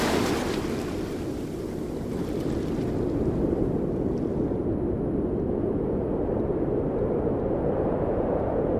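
Steady rushing, rumbling noise of wind on the microphone over open sea. About four and a half seconds in, the higher hiss drops away, leaving a steady low rumble.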